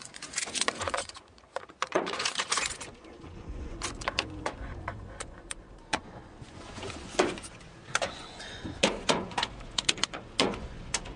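Car keys jangling and clinking in a hurried fumble: many sharp, irregular clicks and rattles. A low steady hum sets in about three and a half seconds in.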